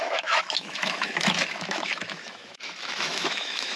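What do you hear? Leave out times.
Live mud crabs and ice clattering in an esky, with irregular hard knocks and rattles.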